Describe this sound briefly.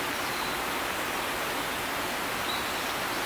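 Steady outdoor background hiss.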